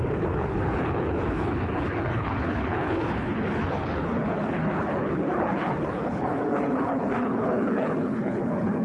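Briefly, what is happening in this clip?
Single-engine F-16 fighter jet flying a display pass, its engine making a loud continuous jet noise.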